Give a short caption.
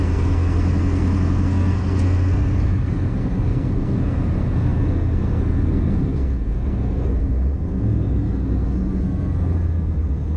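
1997 Ford F-350 pickup engine running while the truck is driven, its pitch rising and falling with speed.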